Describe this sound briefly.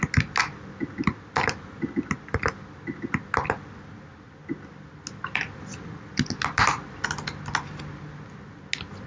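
Typing on a computer keyboard: irregular key clicks in short bursts.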